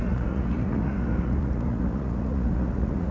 berlin, plänterwald: spree - the city, the country & me: spree river bank
cracking ice of the frozen spree river, crows, distant sounds from the power station klingenberg, joggers and promenaders, a tree rustling in the wind
the city, the country & me: january 26, 2014
26 January 2014, 15:27